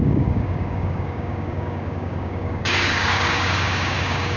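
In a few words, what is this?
train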